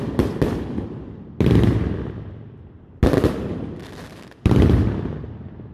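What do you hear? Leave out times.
Consumer 500g fireworks cake firing a run of shots that burst overhead.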